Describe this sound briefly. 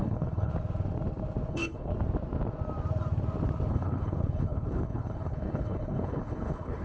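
Royal Enfield Hunter 350's single-cylinder engine running steadily through its stock exhaust while under way.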